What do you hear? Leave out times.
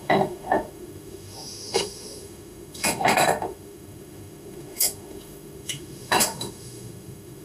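Small stainless-steel serving buckets of potato crisps handled and set down, with scattered clinks, taps and paper-liner rustles.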